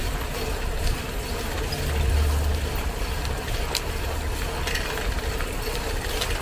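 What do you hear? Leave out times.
Steady low rumble and wind buffeting the microphone while riding a mamachari city bicycle, with scattered faint clicks and rattles.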